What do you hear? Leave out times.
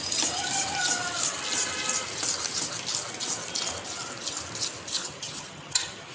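A spoon stirring and scraping gram flour and milk in a stainless steel bowl: a run of irregular soft scrapes and taps as the flour is worked into a lump-free paste.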